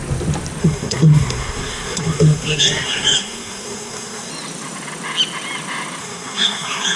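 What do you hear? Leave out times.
Birds calling in short repeated chirps, in several small clusters.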